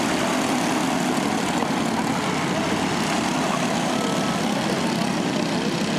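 Small four-stroke racing engines of several mini sprint cars running on the oval, blending into a steady, unbroken drone.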